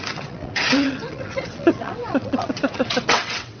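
A foam pool noodle swung and swatting against someone, two short hissy whacks about a second in and near the end, amid children's laughter and shrieks and a shouted "Bam!" at the close.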